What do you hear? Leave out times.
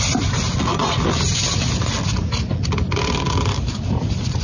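Close handling noise in an engine bay: light rubbing and scraping with a few sharp metallic clicks, as nuts are started by hand on the studs of a new upper engine mount.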